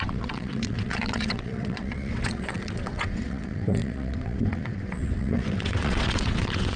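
Sharp clicks and rattles of a spinning fishing reel being stripped by hand for a repair, its spool pulled off the body. A steady low hum runs underneath.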